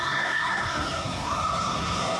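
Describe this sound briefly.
Riders on a giant pendulum swing ride screaming.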